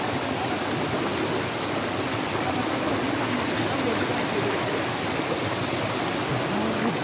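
Shallow rocky stream rushing and splashing over boulders in a steady wash of water noise.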